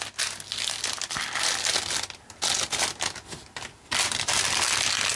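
Plastic wrapper of a Piggelin ice lolly crinkling as it is peeled open by hand, in fits with short pauses, loudest in the last two seconds.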